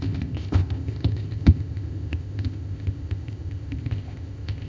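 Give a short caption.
Typing on a computer keyboard.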